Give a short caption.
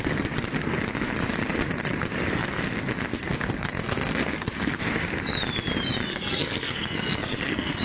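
Massed fireworks and firecrackers going off in a continuous crackle of rapid bangs.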